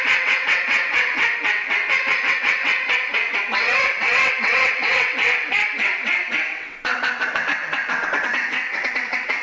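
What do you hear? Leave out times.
Gaboon ebony duck call blown in long runs of rapid quacks and chatter.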